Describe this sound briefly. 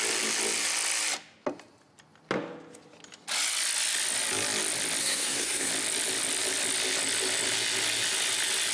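Ratchet clicking and metal knocks on the rear brake caliper bolts.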